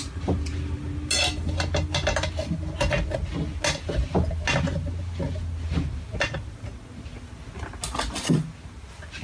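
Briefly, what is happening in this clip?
Metal tools clinking, tapping and scraping against the metal hub and shaft of an LG top-load washer clutch assembly as it is pried apart.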